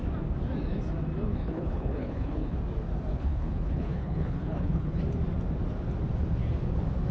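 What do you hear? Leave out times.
Busy downtown street ambience: a steady rumble of traffic and buses with passers-by talking indistinctly.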